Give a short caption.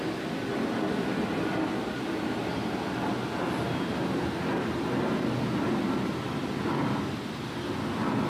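Steady low rumble of background noise with no speech, with a few faint short high chirps now and then.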